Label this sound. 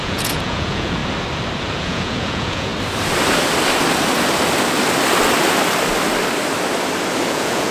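ocean waves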